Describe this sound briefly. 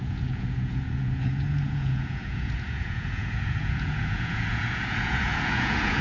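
Road traffic passing on a multi-lane street: cars swell up and fade as they go by, over a steady low hum of engines.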